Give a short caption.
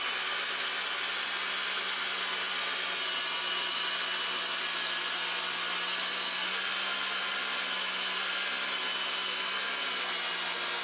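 Homemade band sawmill running steadily while its blade rips a tapered board off a cant: a steady engine drone with a high hiss from the cut.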